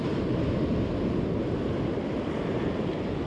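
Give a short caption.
Surf washing in around the feet and wind buffeting the microphone: a steady rushing noise.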